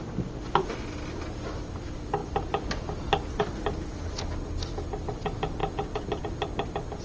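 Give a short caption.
Paint being dabbed on with a small sponge.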